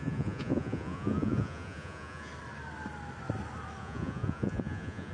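Several emergency-vehicle sirens wailing at once, their pitches rising and falling out of step with each other, over a low, gusty rumble.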